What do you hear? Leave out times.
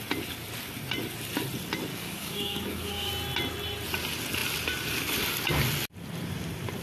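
Sliced onions sizzling as they fry in hot oil in a metal pot, stirred with a spatula that clicks and scrapes against the pot.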